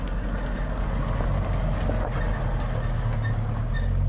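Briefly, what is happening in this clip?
Pickup truck engine running as the truck drives closer, growing steadily louder.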